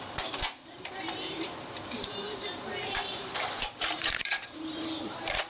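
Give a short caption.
A crawling baby vocalizing on and off.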